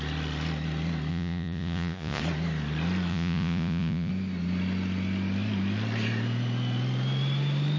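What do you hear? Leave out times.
Honda Gold Wing's flat-six engine running at low trail speed, its pitch rising and falling with the throttle.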